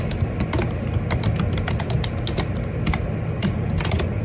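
Typing on a computer keyboard: irregular keystrokes, some in quick runs, over a steady low hum.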